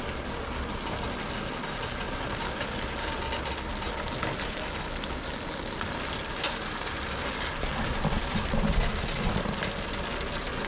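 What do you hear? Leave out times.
Pot of soup cooking on the stove, a steady low simmering.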